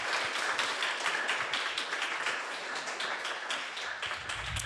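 Audience applauding in a room, a dense patter of many hands clapping that slowly dies down near the end.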